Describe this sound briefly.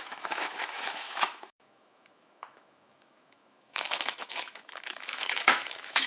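A small cardboard toy-candy box being torn open and handled.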